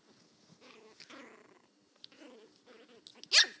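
Chihuahua puppy growling angrily in several short bouts, then giving one loud, high-pitched bark about three and a half seconds in.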